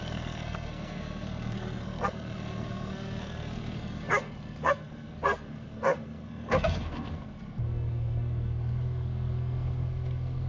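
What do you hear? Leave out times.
Chevrolet Colorado ZR2 pickup driving a rocky dirt trail, its engine running with a steady low hum.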